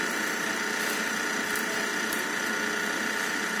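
Steady background hum and hiss, even throughout, with no distinct sounds standing out.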